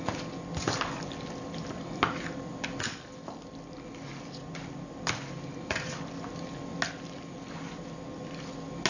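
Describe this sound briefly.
A metal spoon stirring and tossing chopped fish and herbs in a plastic basin, with a dozen or so irregular sharp clicks and knocks of the spoon against the bowl. A steady low hum runs underneath.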